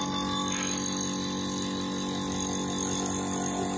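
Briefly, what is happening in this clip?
Hermetic refrigerator compressor, rigged as a vacuum pump, running with a faint steady hum as it pulls vacuum on a car A/C evaporator circuit.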